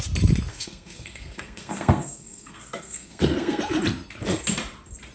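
Irregular knocks, scuffs and rumbling from a handheld phone being swung and carried quickly across a room, with a few louder thumps about two and three and a half seconds in.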